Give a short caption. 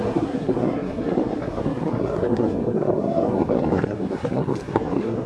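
Wind buffeting the microphone over open sea, with water splashing around an inflatable boat as swimmers climb aboard.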